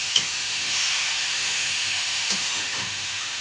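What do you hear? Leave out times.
Chopped onion, green chilli and pumpkin cubes sizzling steadily in hot oil in a metal pan while being stirred. A metal spatula knocks against the pan about half a dozen times.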